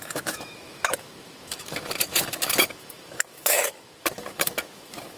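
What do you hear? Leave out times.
Aluminium camping cookware clinking and clattering as nesting pots, a pan, a lid and a stove windscreen are unpacked and set down on a wooden table: many short separate clinks and knocks.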